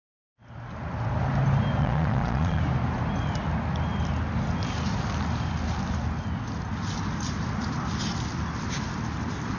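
Dogs moving about on grass, light rustles and clicks over a steady low hum, starting suddenly about half a second in.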